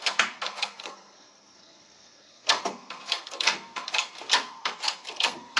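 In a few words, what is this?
ratchet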